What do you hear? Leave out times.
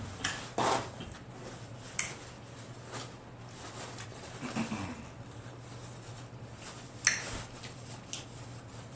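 Close-miked eating of sauce-coated shrimp.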